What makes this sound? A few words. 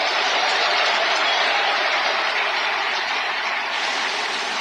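applause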